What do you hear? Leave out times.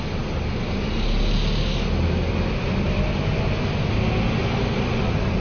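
Scania K230UB city bus's five-cylinder diesel engine running as the bus drives, heard from inside the passenger cabin as a steady low rumble with road hiss over it.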